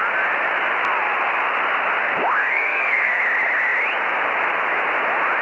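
Radio receiver static: a steady hiss with thin whistling tones gliding up and down in pitch through it, as when a shortwave receiver is tuned across signals. A whistle sweeps up sharply about two seconds in, holds high, then rises again. The hiss fades near the end.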